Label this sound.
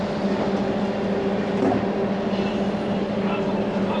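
darts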